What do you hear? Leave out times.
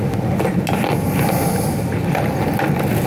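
A handful of sharp, separate clicks and light knocks from handling a camera as its lens is taken off and swapped.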